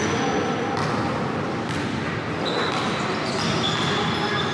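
Basketball bouncing on a hardwood gym floor as it is dribbled up the court, a few sharp bounces over a steady, echoing hall din, with high sneaker squeaks starting past the middle.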